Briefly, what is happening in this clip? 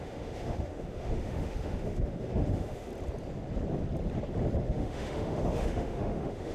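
Gusting wind buffeting the microphone in a loud, uneven rumble, with waves washing and splashing at the water's edge beneath it.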